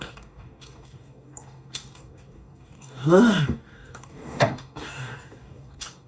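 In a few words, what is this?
chewing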